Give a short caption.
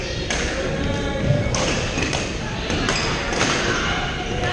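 Rackets striking a shuttlecock in badminton rallies.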